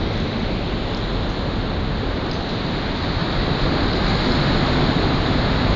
燕子洞, Lüdao Township - Inside the cave
the waves, Inside the cave, birds